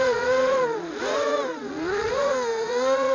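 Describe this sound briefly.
A racing quadcopter's brushless motors and propellers, heard from a camera mounted on the drone itself, whining loudly. The pitch rises and falls constantly as the throttle changes through turns.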